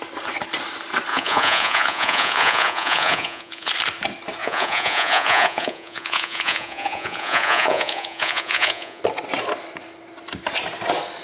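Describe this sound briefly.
Plastic shrink wrap and packaging crinkling and crackling in irregular bursts as a sealed hockey card box is torn open and its wrapped card packs are pulled out and handled.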